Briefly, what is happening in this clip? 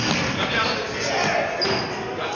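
Basketballs bouncing on a hardwood gym floor in an irregular run of dribbles, echoing in the large hall.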